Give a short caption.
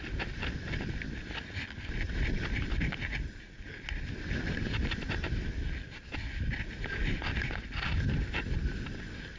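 Skis scraping and hissing over snow on a steep descent.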